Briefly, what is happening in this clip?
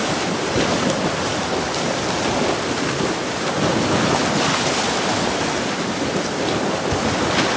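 Sea waves washing in against the shore, with steady wind buffeting the microphone.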